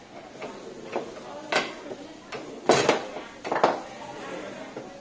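Foosball game in play: the ball struck by the rod-mounted figures and the rods knocking against the table, a string of sharp clacks with the loudest cluster about three seconds in.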